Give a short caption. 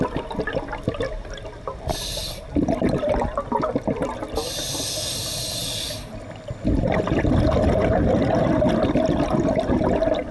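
Scuba breathing heard underwater through a regulator. Long rushes of exhaled bubbles alternate with short hissing inhalations, several breaths in turn.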